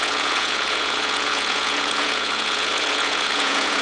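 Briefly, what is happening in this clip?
Boeing-Stearman Model 75 biplane's radial engine and propeller running steadily in flight, under a heavy rush of wind over the wing-mounted camera.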